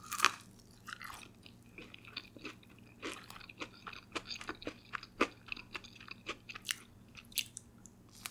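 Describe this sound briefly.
Close-miked chewing of crisp fried funnel cake: a steady run of small crunches and clicks.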